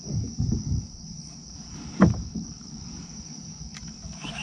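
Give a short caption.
Scattered knocks and water splashes at a kayak as a hooked traíra is brought in, over a steady high chirring of crickets.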